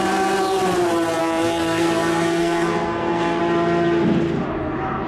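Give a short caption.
BMW S54 3.2-litre straight-six of an E36 M3 race car running hard at high revs.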